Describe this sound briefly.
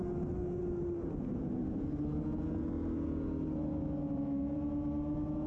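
Racing motorcycle engine running hard at high revs, its pitch rising and falling smoothly as the bike accelerates and slows, with a few sudden small drops in pitch.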